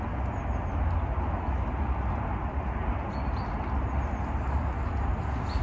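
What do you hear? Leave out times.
Wind buffeting the microphone outdoors, a steady rushing with a flickering low rumble.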